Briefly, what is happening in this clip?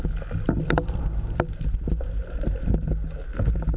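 Underwater sound picked up through an action camera's waterproof housing during a spearfishing dive.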